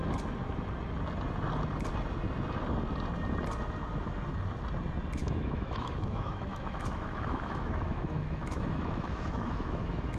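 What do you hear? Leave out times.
Wind buffeting an action camera's microphone on a mountain bike descending a dirt downhill trail, with steady rumble from the tyres and ride.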